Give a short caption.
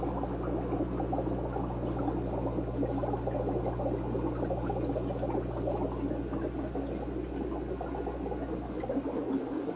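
Aquarium water bubbling and splashing steadily at the surface, over a steady low hum from the tank's pump.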